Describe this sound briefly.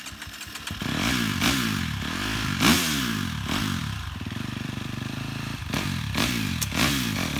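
Off-road dirt bike engine ticking over at idle.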